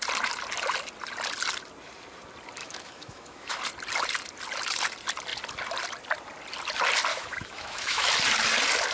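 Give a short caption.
River water splashing and sloshing in irregular bursts, from fish and mushrooms being rinsed in a woven basket at the water's edge and from wading in the shallows.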